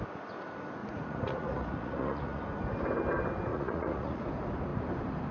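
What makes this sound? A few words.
ambient noise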